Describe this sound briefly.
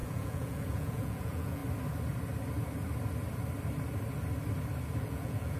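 Gas furnace of a 2006 American Standard Freedom 80 running its heat cycle: a steady low rumble from the draft inducer motor and five lit gas burners.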